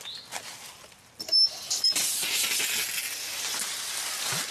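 Water bursting from the open end of a garden hose fed from an outdoor hose bib: a short loud sputter about one and a half seconds in, then a steady hiss of water spraying onto dry leaves. The hose is being run to flush debris out of a freshly repaired water service line.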